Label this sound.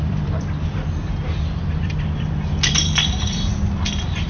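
metal clinking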